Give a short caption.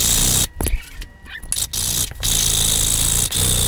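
A 3D-printed plastic mold half being rubbed by hand, face down, on dry sandpaper.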